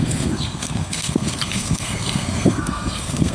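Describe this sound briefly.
Pipe wrench turning a rusty steel water riser out of its threaded tee: scattered metal clicks and scrapes from the wrench and threads, with a few louder, lower bursts.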